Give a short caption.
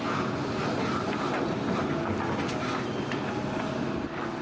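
Tracked hydraulic excavators running, a steady engine note with a whine over it, with frequent clanks and rattles as the buckets dig rubbish and drop it into steel open wagons.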